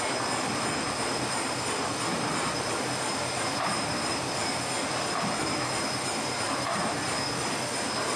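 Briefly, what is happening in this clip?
Steam engine of the steam tug Cervia, run on steam for the first time in 30 years. It gives a steady hiss of steam with a thin, constant high-pitched whistle over it and a few faint light knocks.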